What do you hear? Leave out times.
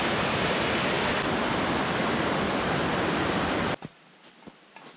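Small mountain waterfall and stream cascading over rocks.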